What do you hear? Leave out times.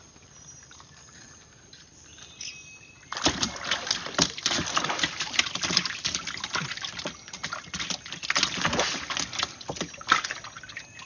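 Water trickling and splashing in several spells.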